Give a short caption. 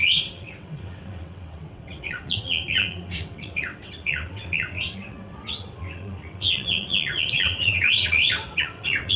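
Small birds chirping in quick runs of short, falling notes, with gaps between the runs, over a low steady hum.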